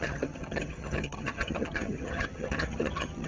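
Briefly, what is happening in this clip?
Eating sounds: rice and curry gravy squelching as a bare hand kneads and scoops it on the plate, mixed with chewing and lip smacks, as a close, continuous run of small wet clicks.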